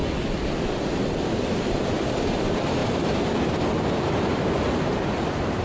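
Ocean surf washing in a steady rush of waves, swelling a little midway and easing off near the end.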